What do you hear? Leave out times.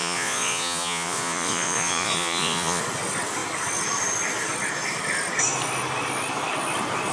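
Rainforest ambience with a chorus of insects.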